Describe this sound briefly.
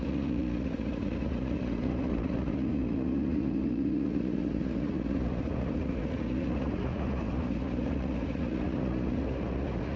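Enduro motorcycle engine running while riding, its note shifting up and down with the throttle over a heavy steady rumble of noise.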